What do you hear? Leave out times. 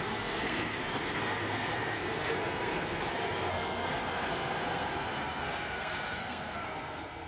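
Embraer E175 regional jet passing low on final approach.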